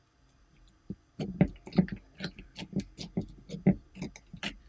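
Green slime being squished and pressed by hand into a glass dish, giving a quick irregular run of wet clicks and pops that starts about a second in.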